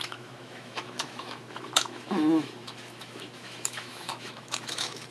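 Close-miked eating sounds of a person chewing a sandwich: wet mouth clicks and lip smacks as she licks dressing from her fingers, with a short hummed vocal sound about two seconds in.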